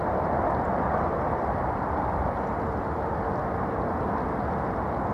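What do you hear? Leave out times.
Steady, muffled rushing of a river flowing over rocks.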